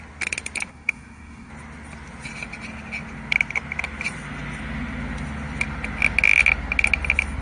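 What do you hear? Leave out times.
Plastic cable tie being pulled tight through its ratchet head: several runs of quick small clicks.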